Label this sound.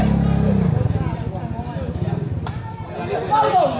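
crowd voices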